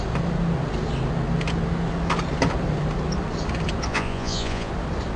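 Outdoor garden ambience through a trail camera microphone: a steady low hum and hiss, with scattered small clicks and taps and a few faint high chirps, the clearest about four seconds in.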